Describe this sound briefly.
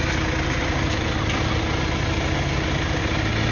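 An off-road 4x4's engine running steadily at idle, an even low hum.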